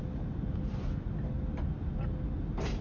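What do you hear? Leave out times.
A steady low rumble with a faint steady hum, broken by a few short sharp knocks or clicks.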